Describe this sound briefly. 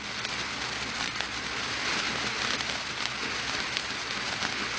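Ground firework fountain (World Class Fireworks 'Reaper') spraying sparks with a steady, dense hiss and crackle.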